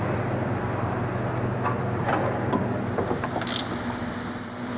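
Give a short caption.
Hands working on a car's engine bay.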